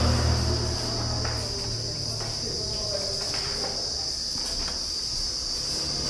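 A steady high-pitched whine or trill holds at one pitch throughout, over a faint low hum that fades about a second in.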